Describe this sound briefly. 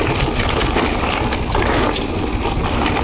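Wind rumbling on the microphone of a bike-mounted camera as an e-mountain bike rolls over a loose gravel trail, tyres crunching on stones, with frequent short knocks and rattles from the bike over bumps.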